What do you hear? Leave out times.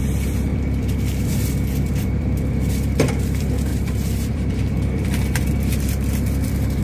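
Fishing boat's diesel engine running with a steady low drone.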